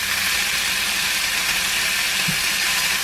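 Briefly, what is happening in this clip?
A knife slicing a tomato on a wooden cutting board, a run of soft irregular cuts.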